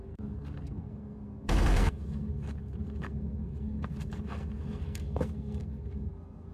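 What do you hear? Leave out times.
Gunfire.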